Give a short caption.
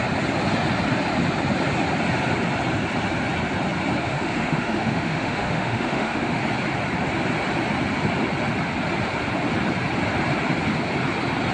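Turbulent floodwater rushing through white-water rapids in a swollen river, a loud, steady rushing noise that holds without a break.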